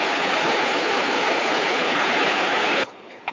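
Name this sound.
waterfall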